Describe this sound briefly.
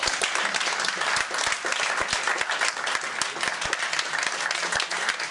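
A small audience applauding.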